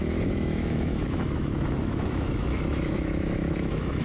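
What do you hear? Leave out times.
Honda CRF four-stroke single-cylinder dirt bike engine running under way, its pitch rising and falling as the throttle is worked.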